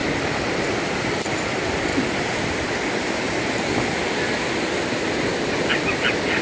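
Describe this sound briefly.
Ocean surf breaking on a sandy beach, a steady wash of noise.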